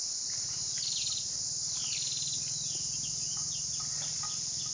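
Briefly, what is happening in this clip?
Steady high-pitched insect drone, with many short falling bird chirps repeating throughout.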